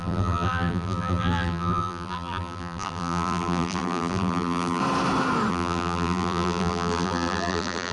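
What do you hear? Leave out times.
Hyster forklift reversing.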